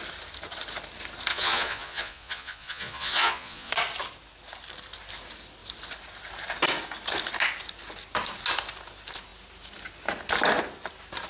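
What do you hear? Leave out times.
Handling noise from a Yamaha BWS scooter's wiring harness being worked by hand: wires and plastic connectors rustling and rubbing, with irregular sharp clicks.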